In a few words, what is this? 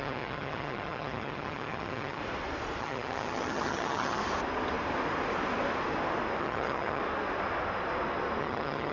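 jet engine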